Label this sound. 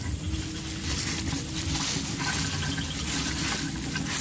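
camera handling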